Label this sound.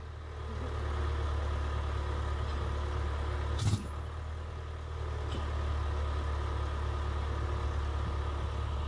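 jackhammer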